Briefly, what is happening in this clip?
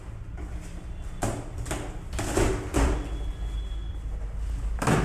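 Large corrugated cardboard carton being handled and pulled open by hand: scraping and rustling of cardboard with several knocks.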